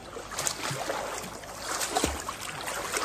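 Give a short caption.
A swimmer's arm strokes splashing and sloshing through pool water, close to the microphone.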